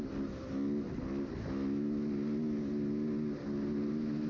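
Honda CRF450 dirt bike engine running at high revs under throttle, its pitch dipping briefly a few times and climbing back up.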